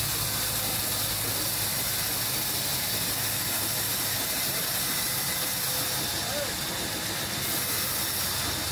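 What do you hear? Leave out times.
Large vertical band saw ripping a long squared timber beam: a steady high hiss of the blade cutting through the wood over the running machine.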